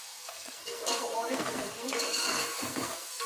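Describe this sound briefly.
Chicken and spices sizzling as they fry in oil in a metal pot, while a long metal spoon stirs and scrapes them round the pot, with occasional clinks of spoon on metal. This is the bhuna stage, frying the masala and chicken to drive off the chicken's raw smell.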